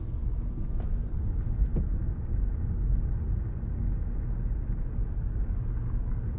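A car driving along a road, heard from inside: a steady low rumble of engine and tyre noise.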